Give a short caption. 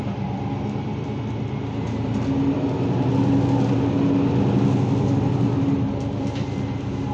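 Interior noise of a Mercedes-Benz Citaro G C2 articulated city bus on the move.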